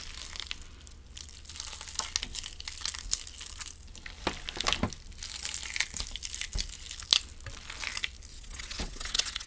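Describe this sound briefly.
Hands squeezing and kneading wet gym chalk mixed with charcoal powder into a paste: a continuous wet squish with many small crackling clicks and pops.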